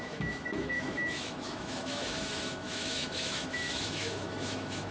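Dry rubbing and swishing of a wooden rolling pin and hands working over flour-dusted gaz (Persian nougat) slabs in metal trays, with a sharp knock about a second in.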